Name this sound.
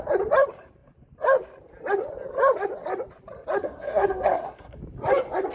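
dog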